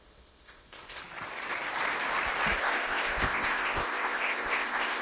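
Audience applauding, starting about a second in and building quickly to a steady level.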